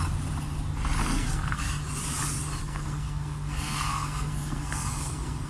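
Wooden automaton handcar rolled by hand across a chipboard table: wooden wheels rolling and the wooden pump-lever mechanism rubbing, with a soft scraping swish about every second and a half as the lever rocks. A steady low hum runs underneath.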